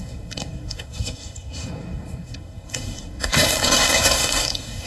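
Light clicks and taps of a plastic phone case being handled, then a sharp click and about a second of clear plastic packaging bag crinkling.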